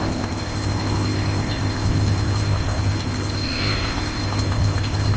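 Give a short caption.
Thick curry gravy simmering and bubbling in a steel pan over a low steady hum.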